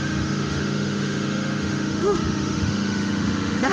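Steady engine drone at one even pitch.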